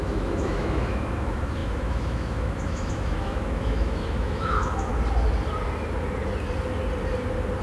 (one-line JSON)
{"title": "Wassertorstraße, Berlin, Germany - U-Bahn reverberation from multiple directions", "date": "2020-11-04 16:39:00", "description": "At this point the different gaps and surfaces of the apartment buildings channel the sound of passing trains in different directions. There are multiple versions all at once. It is like a Picasso cubist painting, but in sound.", "latitude": "52.50", "longitude": "13.41", "altitude": "39", "timezone": "Europe/Berlin"}